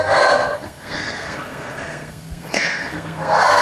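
A woman breathing hard during reformer push-ups: about four breaths in and out, the strongest about half a second in and near the end.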